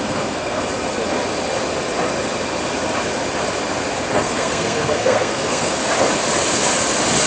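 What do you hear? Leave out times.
LMS 3F 'Jinty' 0-6-0 tank engine No. 47406 moving slowly bunker-first with its train: a steady running noise with a few scattered clicks from the wheels and rails.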